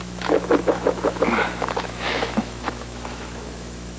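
A small dog whimpering in a string of short, high yelps for about two seconds, over a steady low hum.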